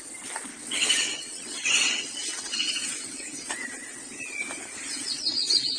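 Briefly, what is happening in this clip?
Small birds chirping and calling here and there.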